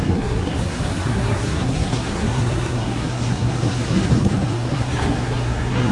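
Wind buffeting the microphone over a steady low drone from the engine of a passing open-hatch cargo ship.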